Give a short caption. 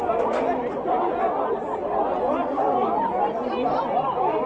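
Chatter of many people talking over one another at once at an amateur football pitch, a steady babble with no single voice standing out.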